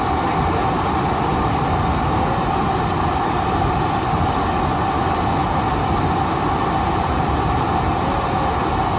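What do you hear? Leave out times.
Cabin noise of a Boeing 747-400ER taxiing.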